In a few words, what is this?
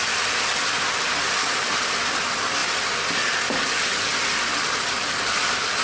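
frying food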